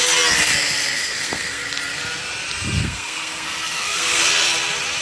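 Radio-controlled model airplane's motor and propeller buzzing as it flies low, the buzz swelling and fading twice as it passes. A single low thump about two and a half seconds in.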